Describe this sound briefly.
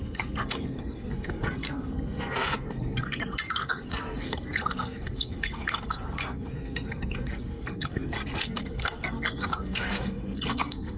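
Close-miked eating: a person chewing soft braised fish, with frequent short wet mouth clicks and smacks, over a steady low background noise.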